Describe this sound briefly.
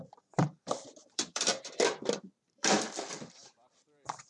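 Short bursts of muffled talking, mixed with handling noise from a cardboard trading-card box being opened by hand.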